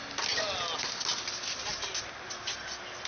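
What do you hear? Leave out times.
Basketball being played on a hard court: a ball bouncing and hitting, heard as irregular sharp thuds.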